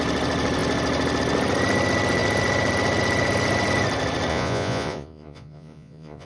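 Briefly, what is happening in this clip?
Computerized embroidery machine stitching down a fabric piece in the hoop. After two sharp clicks, the needle starts slowly.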